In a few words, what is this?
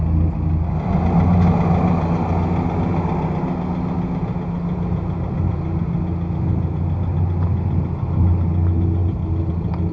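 car engine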